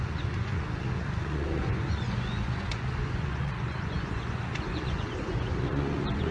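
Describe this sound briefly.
Outdoor ambience.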